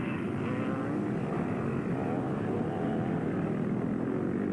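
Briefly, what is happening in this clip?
Engines of several racing three-wheeled ATVs (ATCs) revving hard and backing off as they run the dirt track. Their pitches rise and fall over one another.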